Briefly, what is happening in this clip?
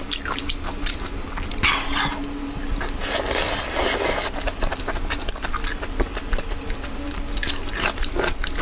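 Close-miked wet chewing and lip smacking of braised pork intestines, a steady stream of soft sticky clicks.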